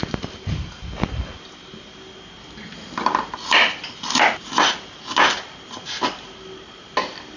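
Kitchen knife chopping garlic cloves on a wooden cutting board: a run of sharp knocks of the blade on the board, about half a second to a second apart, starting about three and a half seconds in. Before that, a few light taps as tomato slices are handled on a ceramic plate.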